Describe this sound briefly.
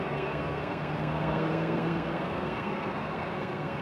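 Jet engines of an Airbus A319-132 on final approach to land: a steady rumble and hiss with faint whining tones.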